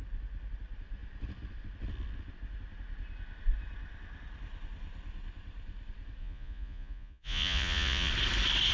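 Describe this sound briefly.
Motorcycle riding in city traffic, heard from a bike-mounted action camera.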